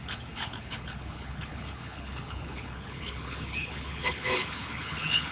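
Diesel engine of a Sumitomo SH350 excavator running steadily, with a few short high-pitched toots about three-quarters of the way through.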